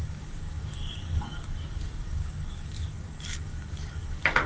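Steady low rumble of a gas stove burner under an aluminium frying pan where a paratha is cooking dry. A few short scrapes near the end as a hand presses and turns the paratha on the pan.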